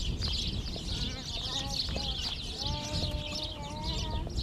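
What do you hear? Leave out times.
Many small birds chirping busily and without a break.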